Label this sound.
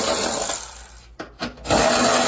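electric ratchet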